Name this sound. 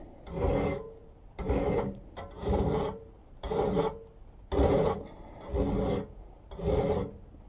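file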